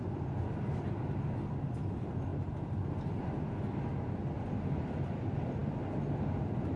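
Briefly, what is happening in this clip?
Steady rumble of a passenger train running at speed, heard from inside the carriage.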